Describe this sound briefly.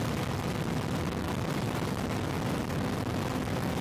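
Honda CB400 motorcycle cruising at steady highway speed: a constant engine drone under heavy wind and road rush.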